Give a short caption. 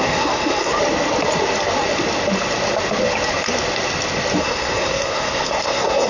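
Scuba diver breathing through a regulator underwater.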